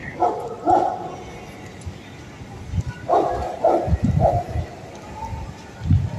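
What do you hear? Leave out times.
Dogs barking in short runs of several barks.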